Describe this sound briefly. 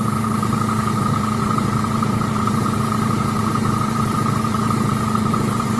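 Small airbrush compressor running steadily with a constant hum, while the airbrush hisses as paint is sprayed in light coats; the hiss stops briefly a few times between passes.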